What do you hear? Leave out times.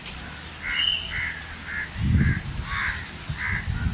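Crows cawing in a quick run of repeated calls.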